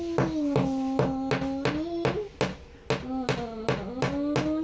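Sharp knocks repeated at a steady pace, about three a second, over a held humming tone that slides slowly down and back up.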